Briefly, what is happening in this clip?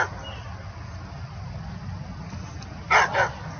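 A large dog barking.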